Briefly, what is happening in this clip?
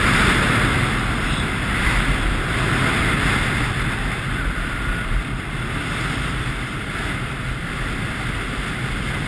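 Wind rushing over the camera and skis hissing and scraping on packed snow on a fast downhill run.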